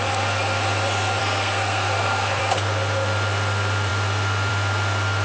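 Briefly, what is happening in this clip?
Electric motor driving the wheel-cutting spindle on a Schaublin 102 lathe, running steadily with a low hum and a thin high whine.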